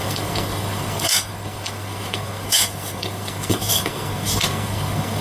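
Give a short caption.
A few sharp metallic clicks and knocks from handling a transistor radio's metal chassis.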